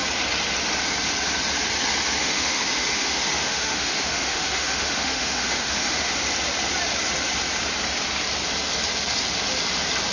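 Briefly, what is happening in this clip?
Concrete mixer truck unloading: its engine running steadily to turn the drum while coarse concrete slides down the discharge chute as a constant rushing noise.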